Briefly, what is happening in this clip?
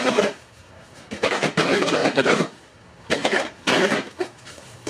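Plastic snow shovel scraping a thin layer of wet snow off a paved walkway, in many repeated strokes, some short and some longer pushes.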